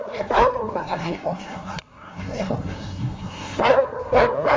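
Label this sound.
dog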